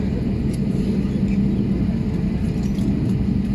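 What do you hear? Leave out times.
Cabin noise inside an Airbus A320 taxiing after landing: a steady low rumble with a constant hum, and a few faint clicks.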